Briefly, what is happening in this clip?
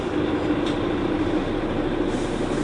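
Mercedes-Benz Citaro C2 G articulated bus with a ZF Ecolife automatic gearbox under way, a continuous drivetrain drone with road noise.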